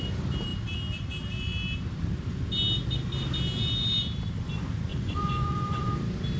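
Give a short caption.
Many motorcycle engines, cruisers and sport bikes in a slow-moving column, running together in a steady low drone as they pass at low speed.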